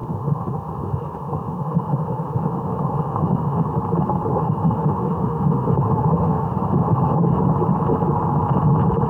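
Low, rumbling ambient drone from a sound-designed soundtrack, steady and slowly growing louder.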